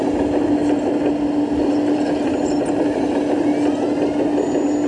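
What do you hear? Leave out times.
Radio-controlled scale model Caterpillar bulldozer running, with a steady mechanical hum and track clatter.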